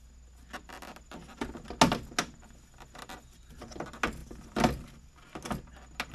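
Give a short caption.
Plastic interior door trim panel of a Jeep Wrangler TJ being knocked and pressed onto the door: an irregular run of sharp thumps.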